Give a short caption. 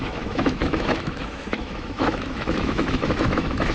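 Mountain bike rolling over rocky trail: tyres crunching over rock, with irregular sharp knocks and rattles from the bike over a steady hiss.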